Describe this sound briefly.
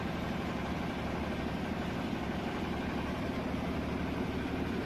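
A 12 HP water-cooled single-cylinder diesel engine running steadily under load, driving a No. 8 rice huller through a flat belt, with the engine's firing pulses and the huller's running mixed together.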